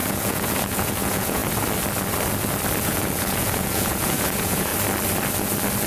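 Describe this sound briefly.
Quadcopter drone's motors and propellers whirring steadily, with wind rushing over the microphone.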